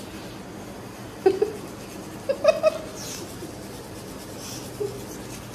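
A woman makes a few short, muffled vocal noises with a toothbrush in her mouth while someone else brushes her teeth.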